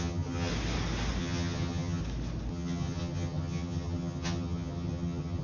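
Steady low outdoor rumble with a few faint scrapes and rustles as a plastic leaf rake works through piles of fallen branches and leaves.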